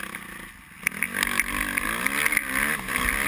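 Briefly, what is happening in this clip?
Suzuki RM-Z250 four-stroke single-cylinder motocross bike engine being ridden, heard close up from the bike. Its pitch rises and falls again and again with the throttle, and it drops away briefly a few times.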